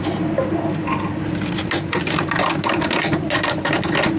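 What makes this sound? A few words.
lathe chuck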